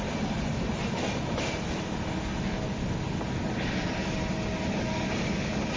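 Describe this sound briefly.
Grand Trunk Express LHB passenger coach running at speed, heard at an open window: a steady loud rumble of wheels on rails mixed with rushing air.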